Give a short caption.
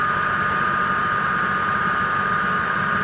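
Krantz 120 cm centrifugal extractor spinning during a test run: a steady high whine with a low hum beneath it, unchanging throughout.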